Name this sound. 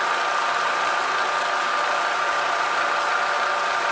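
milling machine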